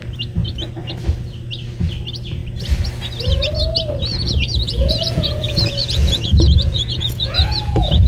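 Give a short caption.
A brood of young chicks peeping constantly, many short high cheeps overlapping, over a steady low hum.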